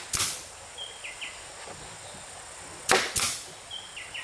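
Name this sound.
strokes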